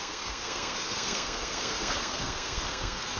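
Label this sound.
surf and wind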